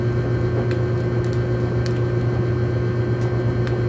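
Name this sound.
hum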